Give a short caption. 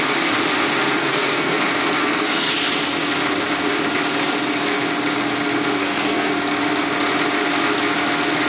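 Benchtop metal lathe running with a steady motor hum while a lathe tool cuts a spinning pen blank.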